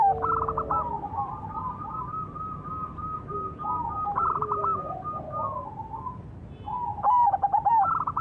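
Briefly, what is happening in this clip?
Silver zebra dove (perkutut) cooing.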